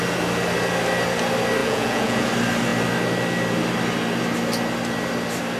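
Steady low machine hum of running room equipment, with a couple of faint clicks near the end.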